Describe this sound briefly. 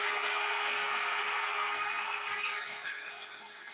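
Hair dryer running on its hotter heat setting, a steady blowing noise with a constant hum.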